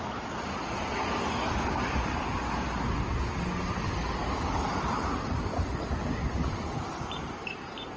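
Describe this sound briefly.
City street traffic.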